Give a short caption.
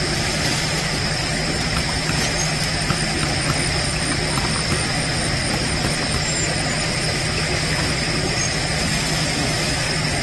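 Steady outdoor background: a constant high-pitched drone over an even hiss and low hum, with scattered faint ticks.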